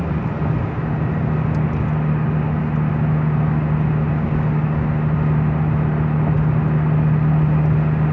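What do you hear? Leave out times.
Honda CR-Z's engine, fitted with an aftermarket exhaust tip and a K&N intake, heard from inside the cabin while cruising at highway speed over steady tyre and road noise.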